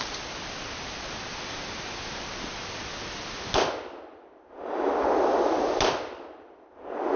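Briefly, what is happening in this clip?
Rustling and crunching through snow as a loaded sled is hauled along.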